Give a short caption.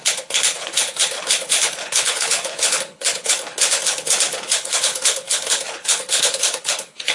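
1956 Smith-Corona Clipper manual portable typewriter being typed on briskly: rapid clacking of the keys and typebars striking the paper. The typing stops in a few short pauses.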